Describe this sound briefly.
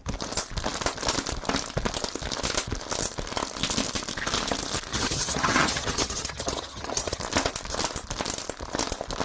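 Crunchy slime being squished and poked, with a dense, continuous crackling and popping.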